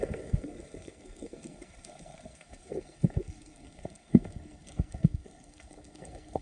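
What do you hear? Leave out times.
Underwater sound from a freediver's action camera during a dive: a muffled rush of water with irregular knocks and clicks from the diver's movement and gear.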